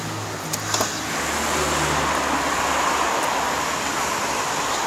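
A taxi door shuts with a sharp knock about a second in, then street traffic noise swells as a car drives past and slowly fades.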